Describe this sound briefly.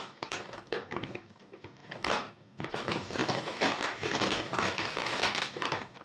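Close-up eating sounds.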